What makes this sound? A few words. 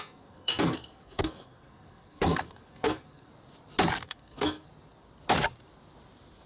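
knocking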